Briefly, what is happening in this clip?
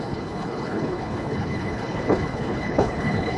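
Class 377 Electrostar electric multiple unit pulling away and gathering speed, growing louder. Wheels clack sharply over rail joints and pointwork, more and more often, with high-pitched wheel squeal over a faint rising whine.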